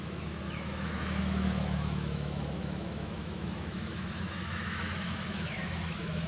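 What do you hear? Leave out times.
Motor vehicle traffic: a low engine rumble that swells and fades several times as vehicles pass.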